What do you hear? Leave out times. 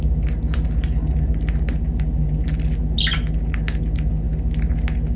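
Budgerigars pecking and cracking seed from a hand, a steady run of small clicks, with about six short high chirps scattered through. A low steady hum runs underneath.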